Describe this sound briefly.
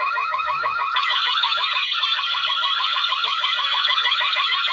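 Home burglar-alarm siren going off in a loud, fast warble, set off by a wireless door magnet sensor being opened while the system is armed.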